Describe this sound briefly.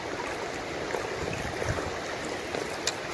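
Steady wash of flowing river water against a packraft drifting downstream.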